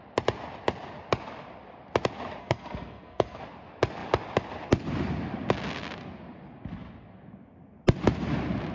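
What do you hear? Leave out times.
Aerial fireworks going off in a rapid, uneven string of sharp bangs and crackles, each leaving a rolling echo.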